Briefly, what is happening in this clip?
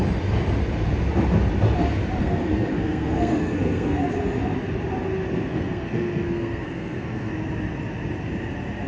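Running noise inside a Yokohama Municipal Subway 3000R car: a loud, steady rumble of wheels on rail that slowly gets quieter.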